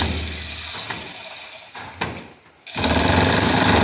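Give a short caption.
Electric demolition hammer running continuously as it breaks up brick and concrete roofing.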